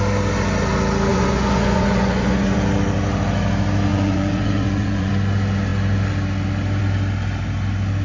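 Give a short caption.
Commercial lawn mower engines running steadily while cutting grass, the engine pitch dipping and rising slowly a few times.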